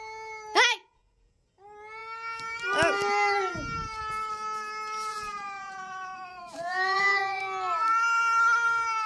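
Domestic cats yowling in a face-off: long drawn-out wailing calls that waver in pitch, the territorial warning yowl of cats squaring up. A sharp rising shriek about half a second in is the loudest moment, followed by a brief silence; the yowling then resumes and swells again about six and a half seconds in.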